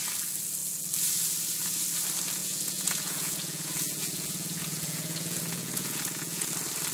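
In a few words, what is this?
frying bacon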